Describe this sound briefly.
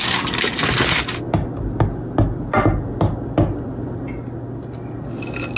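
Kitchen handling sounds.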